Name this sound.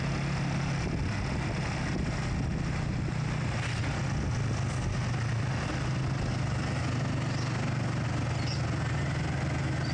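vehicle engine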